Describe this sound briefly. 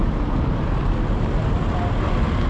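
Outdoor town-street ambience picked up by a walking action camera.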